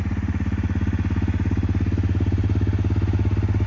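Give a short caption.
Honda CRF250M's single-cylinder engine running through an aftermarket Moriwaki slip-on silencer.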